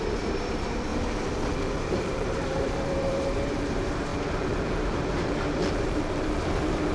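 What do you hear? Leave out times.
Inside a Crystal Mover rubber-tyred automated light-rail car running along the guideway.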